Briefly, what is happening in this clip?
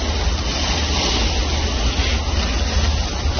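Cubes of meat sizzling on a wire mesh grill over charcoal, a steady crackling hiss. A few brief clicks come as the pieces are turned with tongs.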